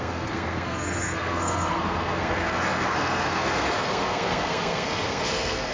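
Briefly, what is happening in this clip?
Heavy truck running with steady road and tyre noise.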